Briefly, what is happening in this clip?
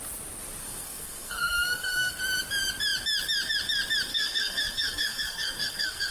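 A bird's call, thought to be a Eurasian hobby.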